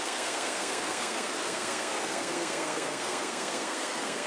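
Waterfall pouring into its plunge pool: a loud, steady rush of falling water.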